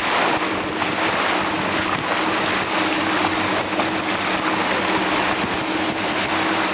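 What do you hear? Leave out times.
Speedboat under way: water rushing and hissing along the hull and bow wave, with wind buffeting the microphone and a steady engine hum underneath.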